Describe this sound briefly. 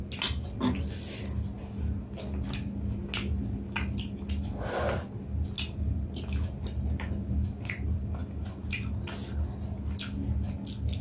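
Two people biting and chewing fried chicken wings, with irregular wet mouth clicks and smacks, over a faint steady hum.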